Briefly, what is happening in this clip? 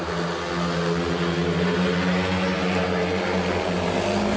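Several speedway motorcycles' 500 cc single-cylinder engines running hard around the track.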